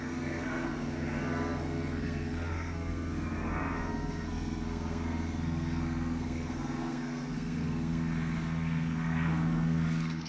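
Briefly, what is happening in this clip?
A motor runs steadily with a low, even droning hum.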